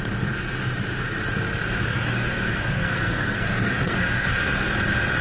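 Dog sled gliding over a packed snow trail: a steady rumble and hiss from the runners on the snow, with a single knock about four seconds in.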